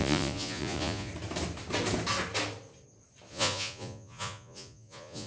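A budgerigar squawking harshly while held in a hand. A long loud burst starts suddenly, then shorter squawks follow from about three seconds in.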